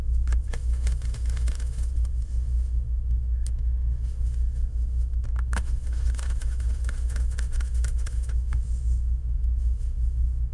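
Small clicks and scrapes of a precision Phillips screwdriver driving the battery screws into a laptop, busier about five and a half seconds in, over a steady low hum.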